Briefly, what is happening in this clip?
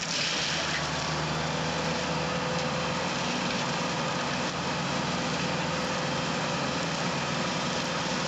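Tractor engine under load driving a forest mulcher whose rotor of swinging steel hammers shreds brush and branches, a steady loud mechanical din.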